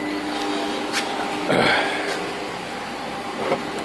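Steady hum of the Opel Signum's 2.2 four-cylinder engine idling, with one short louder sound a little before two seconds in.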